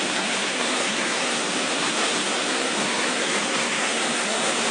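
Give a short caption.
Waterfall pouring down a rock face into a rocky stream.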